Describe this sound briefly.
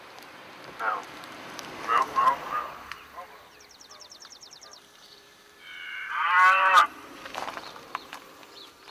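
Recorded cow moos played as a custom car horn from an Adafruit sound board through an amplifier and a loudspeaker fitted to an electric car.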